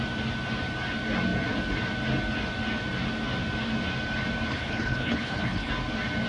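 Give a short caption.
Loring 15k Falcon coffee roaster running mid-roast: the steady whir of its fans and burner with beans tumbling in the rotating drum. A steady high whine sits over a low hum.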